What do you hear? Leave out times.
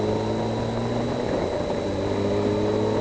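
Yamaha FJR 1300's inline-four engine pulling under acceleration at highway speed, its pitch rising slowly as it gathers speed, with wind rushing over the microphone.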